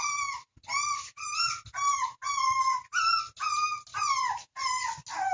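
Havanese puppy whining in a run of short, high-pitched whines, about two a second, some falling in pitch at the end, until they stop just before the end. The whining of puppies wanting out of the pen to play.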